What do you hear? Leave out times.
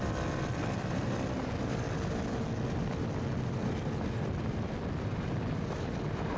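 Kawasaki Versys 650 parallel-twin with a Giannelli aftermarket exhaust, accelerating hard through the gears.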